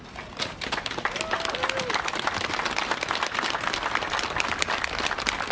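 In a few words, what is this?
applause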